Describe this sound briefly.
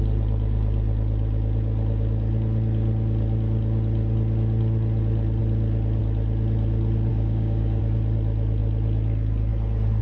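BMW E46 323ci's 2.5-litre straight-six starting from cold through a muffler-deleted exhaust, a straight 3-inch pipe in place of the rear muffler.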